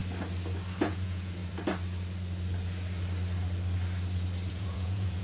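A wooden spatula stirs potatoes and eggplant in tomato purée in a kadhai, with the masala sizzling in the pan under a steady low hum. The spatula knocks sharply against the pan twice, about one and two seconds in.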